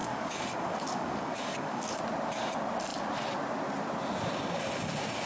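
Water spraying from a garden hose, a steady hiss whose higher part comes and goes every half second or so until about four seconds in.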